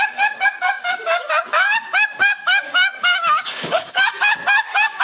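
A teenage boy laughing uncontrollably in a fast, high-pitched, squeaky giggle, about five short rising 'hee' sounds a second, with one quick gasp for breath about three and a half seconds in.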